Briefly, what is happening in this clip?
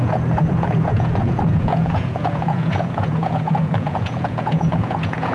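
Hooves of teams of draft horses clip-clopping on asphalt, a dense, uneven run of hoof strikes, over a steady low hum.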